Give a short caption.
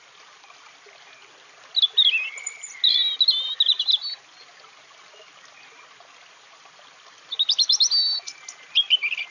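European robin singing.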